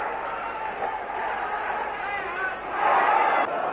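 Noise of a large football crowd on the terraces, a steady hubbub that swells for under a second about three seconds in.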